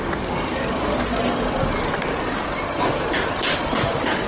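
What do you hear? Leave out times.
Hushed outdoor ambience with a low steady rumble while a football crowd holds a minute's silence.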